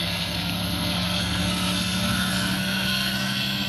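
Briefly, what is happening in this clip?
LIRR DM30AC diesel locomotive's EMD 710 prime mover working under power as it pushes the train out of the station: a steady, loud engine drone with rumbling wheel and track noise as the train pulls away.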